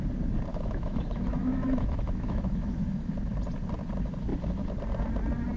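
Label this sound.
e-bike motor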